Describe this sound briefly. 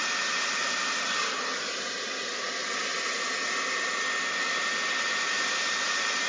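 Handheld hair dryer running continuously, blowing air across wet acrylic paint on a canvas to spread it. A thin steady whine rides over the rush of air, which swells and dips slightly as the dryer is moved about.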